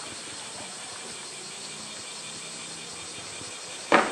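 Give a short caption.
A large roly-poly toy knocked about by a polar bear.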